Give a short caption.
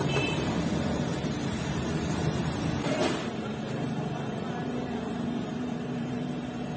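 Steady low mechanical rumble of workshop background noise.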